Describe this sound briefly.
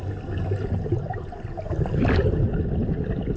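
Scuba diver breathing through a regulator underwater.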